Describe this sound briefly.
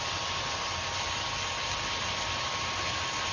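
Marinated mutton sizzling as it goes into hot oil and fried onions in a kadhai.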